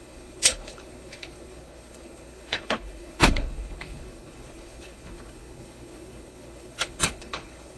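Handling clicks and knocks as a small electrolytic capacitor and its wire leads are worked into place against a metal radio chassis: one click, then a cluster of knocks about three seconds in (the loudest), and another few clicks near the end, over a faint steady background hum.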